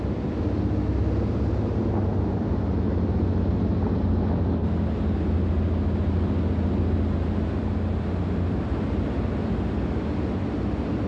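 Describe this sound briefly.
Glacier-burst (jökulhlaup) floodwater rushing through a rocky gorge: a steady roar of white water.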